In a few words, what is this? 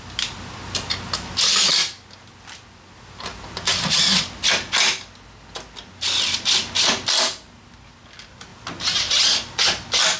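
impact wrench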